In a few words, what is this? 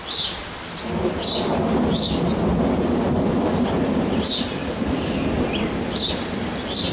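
bird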